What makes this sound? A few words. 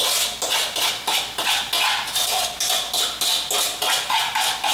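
spoon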